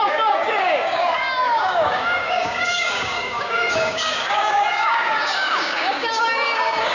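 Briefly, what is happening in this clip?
A basketball dribbling, and sneakers squeaking on a hardwood gym floor during play, with shouting voices ringing in a large gym.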